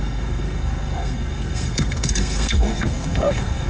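Car engine idling, a steady low rumble heard from inside the cabin, with a few sharp clicks in the second half.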